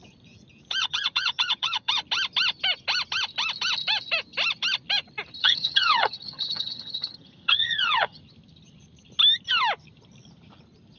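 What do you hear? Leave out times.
White-browed crake calls.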